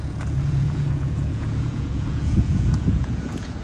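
Steady low rumble of a motor vehicle engine running in the background, swelling briefly past the middle.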